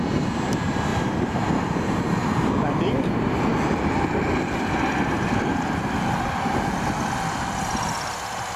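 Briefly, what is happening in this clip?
Radio-controlled model autogyro flying, its motor and propeller giving a whine that slides up and down in pitch as it passes and changes throttle.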